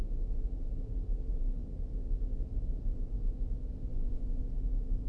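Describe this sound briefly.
Land Rover Discovery 3 driving along a sand beach, heard from inside the cabin as a steady low rumble with a faint steady drone.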